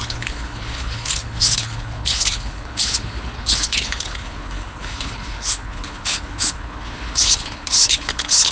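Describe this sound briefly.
Loop Colors spray paint can hissing in many short, irregular bursts as letters are painted onto a stone wall, over a low steady rumble.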